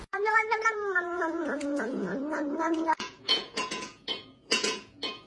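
Wind rumbling on the microphone, cut off under half a second in. Then a cat's long, drawn-out yowl lasting about three seconds and falling in pitch. Then a small steel bowl clinking and ringing on the floor several times as a cat knocks at it.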